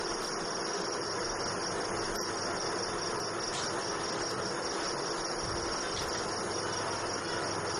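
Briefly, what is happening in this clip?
An insect trilling steadily in the background: a high-pitched, rapid, even pulse that does not stop.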